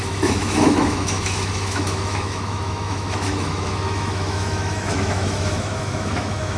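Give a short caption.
Liebherr 954 excavator's diesel engine running steadily, with scattered clanks and knocks.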